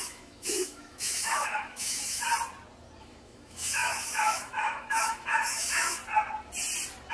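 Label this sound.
spray can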